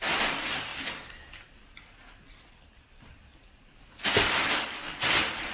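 White tissue paper rustling and crinkling as it is handled and pulled out of a cardboard box, in two spells with a quieter gap in the middle.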